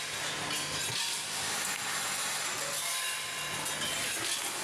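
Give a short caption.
Vibratory bowl feeder packing line running, with conveyor, weigher and bagging machine: a steady low buzzing hum under a continuous rattling hiss of small parts, with frequent sharp clicks.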